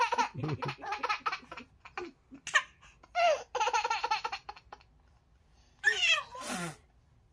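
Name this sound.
baby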